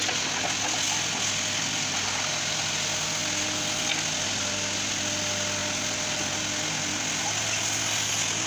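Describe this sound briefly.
JCB 3CX backhoe loader's diesel engine running at steady revs while the backhoe digs, with scattered small clicks and scrapes of soil and stones against the bucket.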